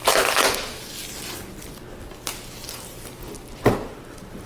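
Beef flank being torn and cut away from a hanging hind quarter with a knife: a short burst of tearing fat and tissue about half a second in, then quieter rustling with two sharp clicks.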